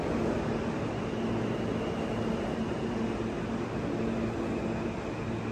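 New York City subway E train running past the station platform: a steady rumble of wheels on rail with a steady hum underneath and a faint high whine.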